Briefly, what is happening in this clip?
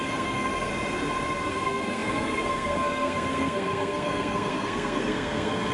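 ScotRail electric multiple unit moving through the platform: a steady rumble of wheels on rail, with the whine of its electric drive in several held tones.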